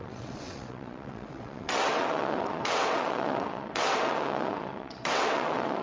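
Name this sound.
pistol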